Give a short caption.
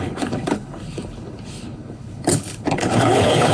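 Singer electric sewing machine stitching: after a few light clicks and rustles as fabric is placed under the needle.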